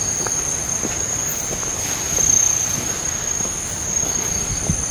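A steady, high-pitched drone of insects in the forest, with faint, irregular footsteps on the path underneath.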